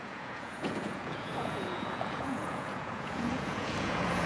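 A motor vehicle approaching along the street, its engine and tyre noise growing louder toward the end, over faint voices.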